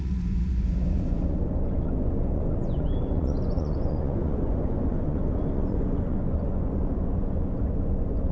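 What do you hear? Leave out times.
Narrowboat engine running steadily, a low even hum.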